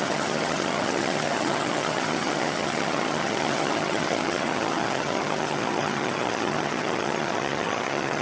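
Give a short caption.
Creek in flood after heavy rain: fast, muddy water rushing over rocks and through trees, a loud, steady rush.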